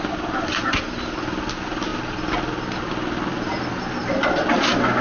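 Hand-tool and metal-part clinks on a small rice huller that is not running: two sharp clicks about half a second in, then a short cluster of clinks and rattles near the end.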